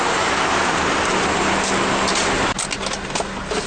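Street traffic: a passing car's steady rush that eases off about halfway through. Near the end come a few sharp clicks as a car door is opened.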